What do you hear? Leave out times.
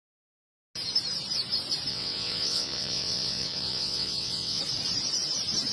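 Hundreds of baby poultry peeping all at once, a dense, high chatter.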